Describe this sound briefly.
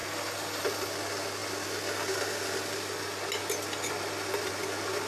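Steady hiss of water boiling in a steel idli pot.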